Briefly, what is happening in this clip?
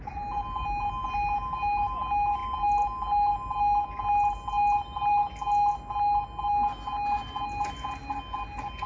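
Level crossing warning alarm.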